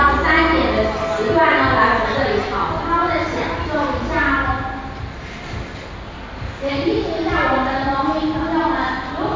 Taipei EXPO Park, Taiwan - soundwalk
Walking through the bazaar
Taipei City, Taiwan, April 2014